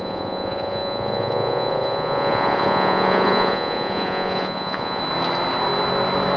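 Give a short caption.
Subaru Impreza S204's turbocharged 2.0-litre flat-four pulling hard on track, its revs climbing in repeated rising pulls with gear changes between them.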